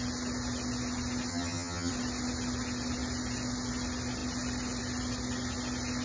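Steady electrical mains hum, one constant low tone over an even background hiss, unchanging throughout.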